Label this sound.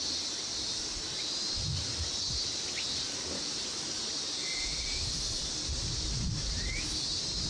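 insects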